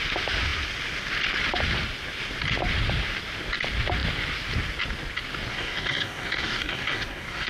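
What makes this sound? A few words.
skis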